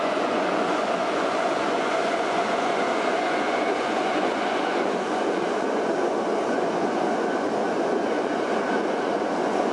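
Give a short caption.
81-717.5M metro train running at speed, heard from inside the car: a steady loud roar of wheels and running gear on the rails.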